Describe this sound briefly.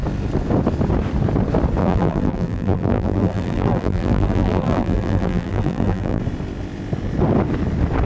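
Yamaha XT225's single-cylinder four-stroke engine running as the motorcycle is ridden along a rough dirt trail, heard through wind buffeting and knocks on the microphone.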